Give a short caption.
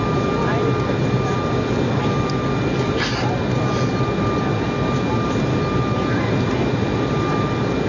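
Steady cabin noise of an Embraer 190 airliner on final approach, heard from inside the cabin: airflow and the CF34 turbofan engines running, with several steady high whining tones over the noise.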